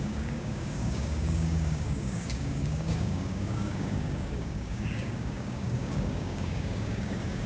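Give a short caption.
Steady low rumble of street traffic, with scattered faint clicks and a brief faint chirp.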